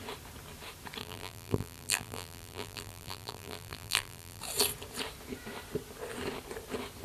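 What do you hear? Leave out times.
Close-miked eating of a crisp rose apple (wax apple).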